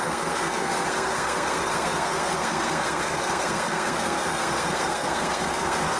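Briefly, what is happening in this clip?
5-inch gauge model GWR pannier tank locomotive running smoothly on compressed air on a rolling road.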